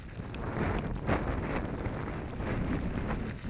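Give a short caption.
Wind buffeting the microphone of a moving camera, with rumble and rattle from travel over a rough dirt-and-gravel track.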